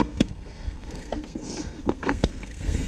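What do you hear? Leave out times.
Mountain bike rolling down a dirt forest trail, with a few sharp knocks and clatters from the bike over bumps.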